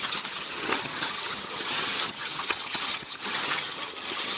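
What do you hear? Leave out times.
Irregular rustling and crinkling of camping gear being handled and packed up, with scattered small clicks.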